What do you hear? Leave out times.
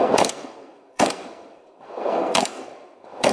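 Shotgun firing in a 3-gun stage.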